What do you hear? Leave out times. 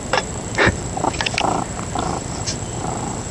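Domestic cat purring steadily right at the microphone, with a few sharp clicks.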